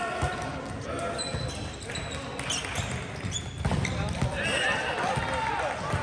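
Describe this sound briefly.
Volleyball being played in a large gym hall: players shout and call to each other, with sharp knocks of the ball being struck and bouncing on the hardwood floor, and short sneaker squeaks, all echoing in the hall.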